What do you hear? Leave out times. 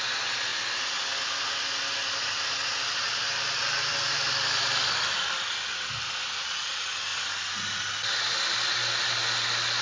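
Small toy quadcopter drone's four electric motors and plastic propellers whirring steadily with a thin high whine, its pitch and level shifting a few times as the throttle changes.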